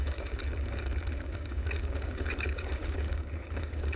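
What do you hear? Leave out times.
A mountain bike rolling along a dirt forest trail, with steady wind rumble on the action camera's microphone.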